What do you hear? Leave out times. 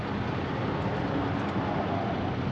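Steady background vehicle noise, with a low engine-like hum and several swells that rise and fall, like traffic passing.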